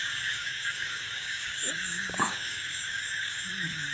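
Night insects calling in a steady, continuous high-pitched chorus, with a fainter higher chirp repeating about three times a second. A few short low whines come about two seconds in.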